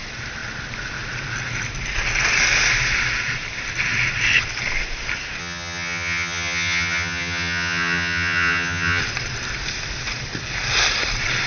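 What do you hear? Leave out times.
Skis sliding and scraping over groomed snow on a downhill run, a hiss that swells and fades with each turn over a low rumble.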